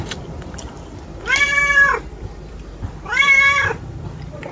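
Domestic cat meowing three times, each one drawn-out meow about a second and a half apart, the last starting near the end; a cat begging for food at a meal.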